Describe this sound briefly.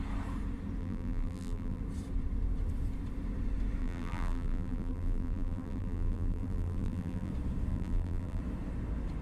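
Steady low road and engine rumble of a moving car heard from inside the cabin, with a few faint knocks and clicks scattered through.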